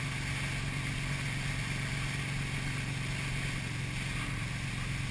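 Motorboat engine running steadily at speed while towing a tube, a constant low drone over the rushing of the churning wake.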